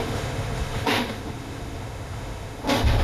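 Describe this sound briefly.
A door being handled and shut: a run of light knocks and clicks.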